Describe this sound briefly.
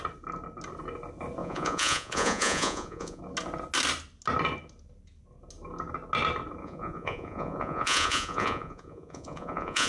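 Marbles rolling down carved wooden zigzag tracks with a steady rolling rumble.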